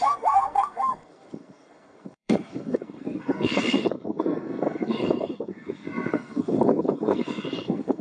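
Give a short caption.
Zebras barking: runs of short, quickly repeated yelping calls.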